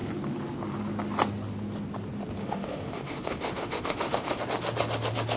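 Hand-kneaded slime clicking and squelching softly as it is pressed and worked between the palms, with a single click early and a quick run of small clicks, about six a second, from about halfway in.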